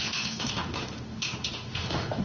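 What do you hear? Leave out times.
A puppy scampering and scuffling in play.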